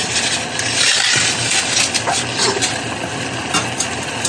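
Large stainless pot of water at a rolling boil with spaghetti in it, bubbling in scattered small ticks over a steady low hum, with a louder clatter about a second in.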